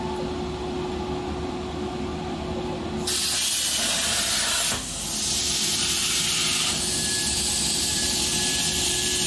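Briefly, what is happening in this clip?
CNC plasma cutter cutting steel plate.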